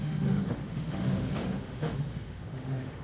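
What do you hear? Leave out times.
A man's low voice in long drawn-out tones.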